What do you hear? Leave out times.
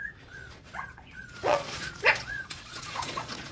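Puppies whimpering and squealing while nursing from their mother, in short, high cries.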